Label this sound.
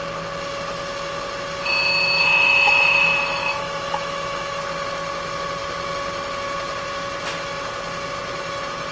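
milling machine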